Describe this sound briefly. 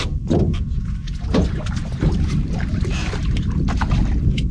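Water splashing and slapping at the boat's side in short, sharp strikes, over a steady low rumble.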